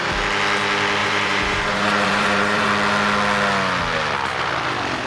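Paramotor engine and propeller running at high throttle, steady, then dropping in pitch as it is throttled back about four seconds in, settling at a lower speed.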